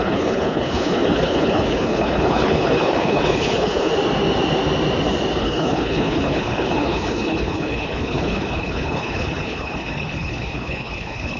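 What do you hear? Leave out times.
New York City subway train running into the station.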